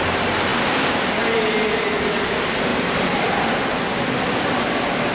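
Steady rushing noise of an indoor swimming pool hall, with faint voices underneath.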